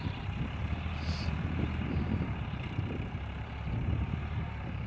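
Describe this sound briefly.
Eicher 551 4WD tractor's diesel engine running steadily, a low drone with an uneven rumble beneath it.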